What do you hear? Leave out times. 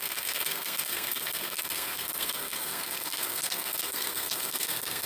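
Egg frying in a hot nonstick pan on an induction cooktop: steady sizzling dense with small crackling pops.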